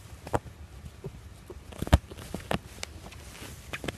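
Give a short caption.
Two ferrets wrestling on soft fabric: irregular soft knocks, scrabbling and rustling, coming in flurries with short lulls between.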